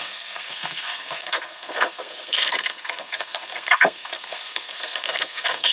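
Irregular light metallic clicks and rattles from hand tools and small sunroof hardware being handled during disassembly, with a single knock about three and a half seconds in.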